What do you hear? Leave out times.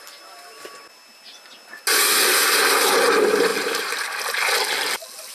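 Water poured from an aluminium pot into an aluminium pressure cooker.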